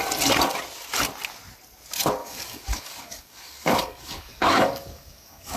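Dry branches scraping and rustling over broken stone and concrete-block rubble as they are dragged and handled, in a handful of short, irregular scrapes.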